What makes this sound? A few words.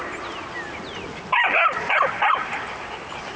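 dog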